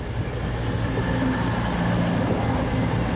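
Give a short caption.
Class 221 Super Voyager diesel multiple unit running past at low speed as it arrives at a platform. Its underfloor diesel engines are running and its wheels are rumbling on the rails.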